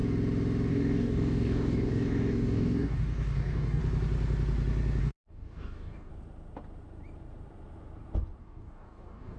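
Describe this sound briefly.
Yamaha Ténéré 700's parallel-twin engine running steadily at road speed.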